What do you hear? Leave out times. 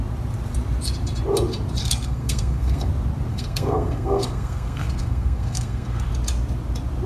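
Light metallic clicks and ticks of small valve-train parts (valve springs, retainers and locks) being handled and fitted while assembling an air-cooled cylinder head.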